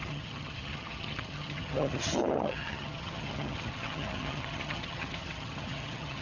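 Tyres crunching over a gravel road with a steady rumble from the vehicle driving on it. A louder jolt with a brief squeak comes about two seconds in.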